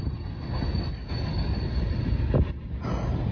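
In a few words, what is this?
freight train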